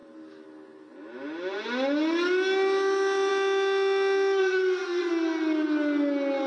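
Air-raid warning siren wailing. About a second in, it swells up in pitch and loudness from a faint tail, holds one steady tone, then slowly slides down in pitch near the end.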